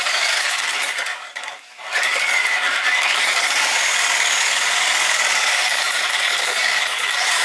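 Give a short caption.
Corded reciprocating saw cutting a metal seat-slide rail clamped in a vise.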